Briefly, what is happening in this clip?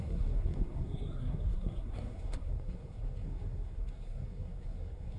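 Steady low rumble of a car's engine and road noise picked up by a dash camera, with a few faint clicks.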